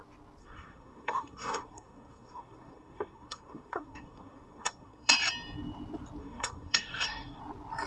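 Metal fork clicking and scraping against a stainless steel plate while picking up salad, with several short ringing pings in the second half. Soft crunches of chewed lettuce about a second in.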